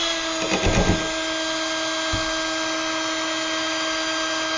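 Handheld drill spinning a mixing rod in a can of Plasti Dip, its motor running at a steady speed with an even whine. A few short clicks about a second in.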